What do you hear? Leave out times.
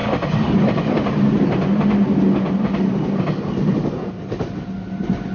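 Red Meitetsu electric train passing on curved track.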